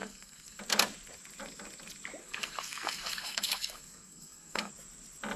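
Sharp knocks and clatter from an aluminium johnboat and fishing tackle, with a stretch of rustling noise in the middle, as a lure snagged in overhanging trees is tugged free.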